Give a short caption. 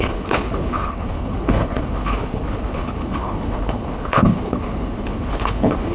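Hands handling paper and thin card: a folded card folder holding a manual is opened, with light rustling, sliding and scattered small taps and clicks.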